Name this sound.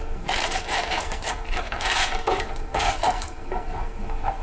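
parchment paper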